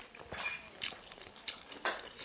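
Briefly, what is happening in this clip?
Close-miked eating of prawn spaghetti: wet chewing and mouth clicks.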